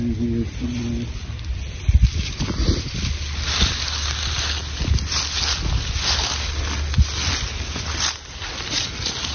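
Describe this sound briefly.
Footsteps through dry grass and brush, with irregular crunching and swishing of stems and clothing as people walk.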